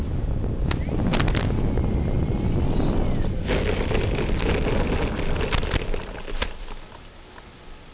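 Rushing noise over an FPV link's audio as a Carbon Cub S2 RC plane lands and rolls out on grass, with several sharp clicks. About six and a half seconds in it drops to a quieter steady hiss as the plane comes to rest.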